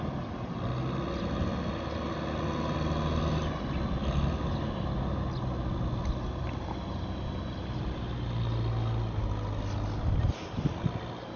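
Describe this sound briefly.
Tractor's diesel engine working hard in deep mud and water, its pitch rising and falling as it strains under load.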